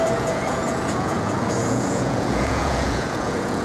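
City street traffic: cars running along the road, a steady wash of engine and tyre noise.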